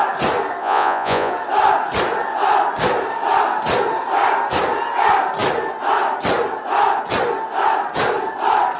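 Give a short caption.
A crowd of mourners chanting a noha together.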